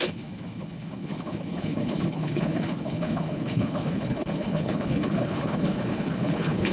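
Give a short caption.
Miniature railway train running, heard from a riding car: a steady rumble of wheels on the track with occasional sharp clicks.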